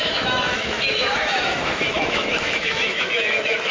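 Quad roller skate wheels clattering and striding on a hard gym floor as a pack of skaters jostles, with many voices shouting and talking over it.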